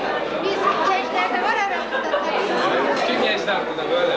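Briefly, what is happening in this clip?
Chatter of many guests talking at once at a standing cocktail reception, a steady babble of overlapping voices.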